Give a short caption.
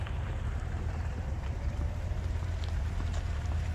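Rain pattering steadily, with scattered small ticks over a continuous low rumble.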